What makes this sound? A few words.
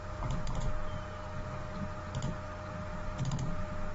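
computer mouse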